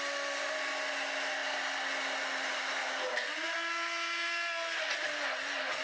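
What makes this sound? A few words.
blender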